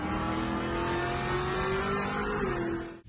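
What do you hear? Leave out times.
Drag-racing cars' and trucks' engines accelerating hard in a few edited clips, the pitch climbing during each pull.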